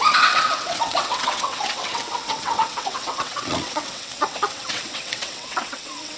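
Chickens clucking and calling, with one long drawn-out call starting just after the beginning and lasting about two and a half seconds. A short low grunt comes a little past the middle, followed by scattered light clicks and clucks.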